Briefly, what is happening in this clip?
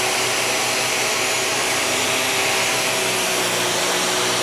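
Dyson Cinetic DC78 canister vacuum running with its tangle-free turbine tool, the motor and turbine brush heads making a steady whining rush as the tool sucks up long hair from a tile floor.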